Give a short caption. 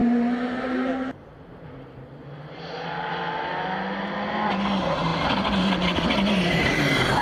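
Rally cars passing at full racing speed, one after another, with hard cuts between them. Engines rev high and rise in pitch under acceleration, step down at each upshift, and drop as a car lifts and brakes for a bend.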